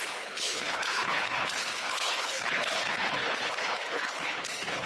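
Steppers stomping on a hardwood gym floor and slapping and clapping their hands in a step routine: a run of sharp stomps and slaps at an uneven beat, with voices shouting over them.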